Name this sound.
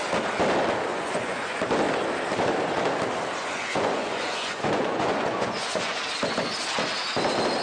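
firecrackers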